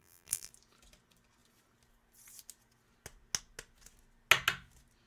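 Trading-card handling: scattered soft clicks and rustles of a card and plastic sleeves and cases, with one louder plastic clack about four and a half seconds in.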